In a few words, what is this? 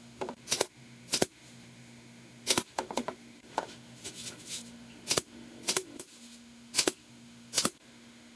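pneumatic stapler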